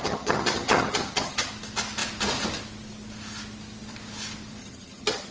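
Chinese ink brush dabbing short leaf strokes onto painting paper: a quick, uneven run of soft taps and scratchy brushing, about three a second, that eases off about halfway through, with two more strokes near the end. A faint steady low hum runs underneath.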